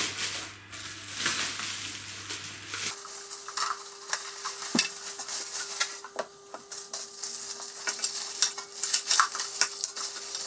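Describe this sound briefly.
Clear plastic wrapping crinkling and rustling as it is pulled off by hand.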